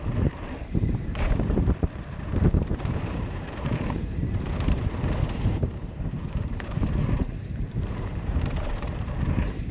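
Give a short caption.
Wind buffeting the action camera's microphone over the rumble of a Trek Slash 9.8 mountain bike's tyres on a dry, loose dirt trail during a fast descent, with frequent short knocks and rattles as it hits bumps.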